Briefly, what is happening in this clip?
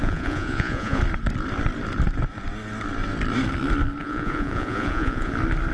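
KTM 300 EXC two-stroke enduro motorcycle engine running under load, its pitch rising and falling with the throttle, with repeated short dips as the rider backs off over rough ground.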